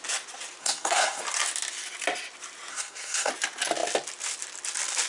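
Packaging around a boxed figurine being handled and pulled apart: irregular crinkling and crunching, with a sharp snap about half a second in.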